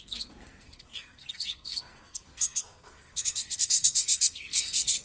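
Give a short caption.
A flock of budgerigars chirping and chattering, in bursts of rapid high chirps with quieter spells between.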